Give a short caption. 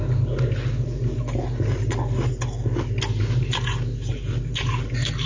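Freezer frost crunching in scattered crisp crackles.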